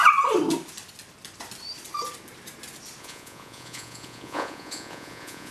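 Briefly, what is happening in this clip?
A dog giving a few short barks and whines.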